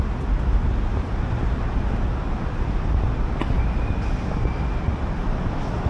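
City street ambience heard while walking: a steady rumble of road traffic with wind buffeting the microphone. A faint, thin high squeal lasts about a second and a half around the middle.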